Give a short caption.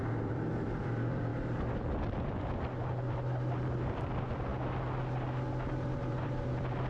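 Bass boat's outboard motor running hard across open water, with the rush of wind and water.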